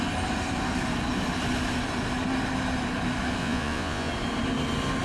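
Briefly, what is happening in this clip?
Working excavator's heavy diesel engine running steadily under load, its pitch wavering slightly.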